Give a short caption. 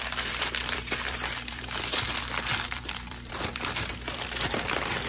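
Small clear plastic bags of special-shaped diamond painting drills crinkling as they are handled, an irregular crackle of rustling plastic.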